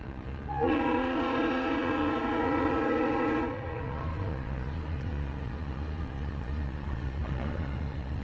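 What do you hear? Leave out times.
Norfolk Southern high-hood EMD GP diesel locomotive sounding its air horn.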